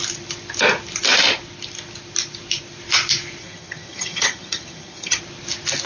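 Small plastic sweet wrappers being crinkled and torn open by hand, a scatter of short crackles and rustles, the loudest two about a second and a second in.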